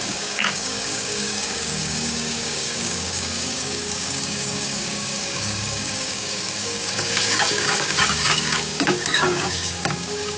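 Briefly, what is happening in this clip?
Tomato, onion and green chilli masala sizzling in oil in a large pot. A spatula stirs it in spells, scraping and clicking against the sides of the pot.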